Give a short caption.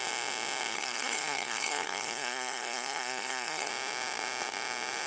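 MIG welding arc from an Everlast PowerMTS 221 STi laying a bead on 14-gauge steel with .023 wire, set at 17.5 volts, 220 inches a minute wire speed and 20% inductance. It runs as a steady buzzing hiss.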